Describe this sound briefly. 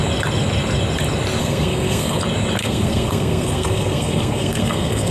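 Wet, sharp mouth clicks and smacks now and then from someone chewing big steamed momos, over a steady pulsing chirr of crickets.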